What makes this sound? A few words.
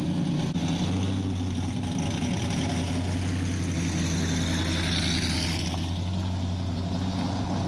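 truck engine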